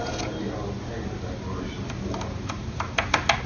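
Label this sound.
budgerigar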